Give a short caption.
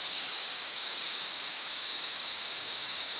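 Forest insects droning: a steady high-pitched buzz.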